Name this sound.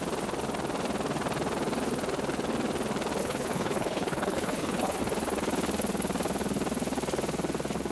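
helicopter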